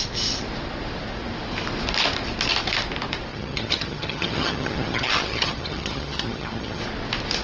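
Plastic snack bag being handled, giving irregular crinkles and sharp clicks, busiest about two, three and five seconds in and again near the end.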